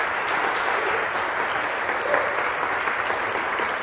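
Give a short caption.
Audience applauding.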